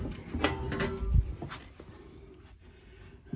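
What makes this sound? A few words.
drinking fountain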